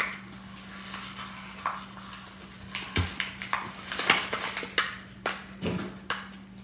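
Small cardboard blind boxes of collectible toy figures being handled and opened: an irregular run of short rustles, taps and clicks from cardboard and packaging, over a low steady hum.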